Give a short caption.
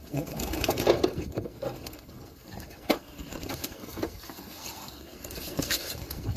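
Domestic pigeons cooing and flapping their wings inside a wooden loft, with many sharp knocks and wing claps as the birds are put in.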